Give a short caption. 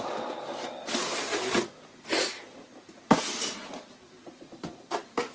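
Packaging being handled: a paper instruction manual and cardboard box rustling, with a scatter of sharp knocks on the table. Among them, a man with a cold coughs.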